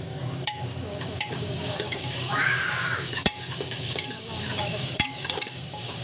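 Sliced onions frying in hot oil with a steady sizzle, stirred with a steel ladle that scrapes the pan and knocks against it several times, once sharply about halfway through.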